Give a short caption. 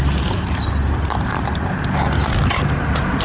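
Scattered clicks and clacks as metal kitchen tongs grab live blue crabs and crawfish in a tub of water, over a low steady rumble.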